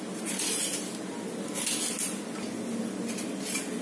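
A small blade scraping and peeling the skin off a raw ratalu (taro root), heard as a few short, quiet scrapes.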